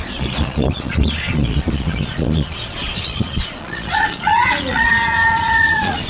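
A rooster crows once, a long held call that drops at the end, about five seconds in, over a clatter of knocks and thumps and short calls from other birds.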